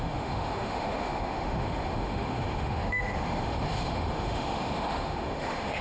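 Steady rumbling wind noise on the microphone, with a short run of sharp clicks near the end.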